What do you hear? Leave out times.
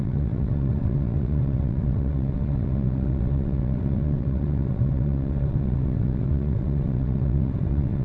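Jet airliner's engines running at low taxi power, heard inside the cabin as a steady rumble with a constant whine.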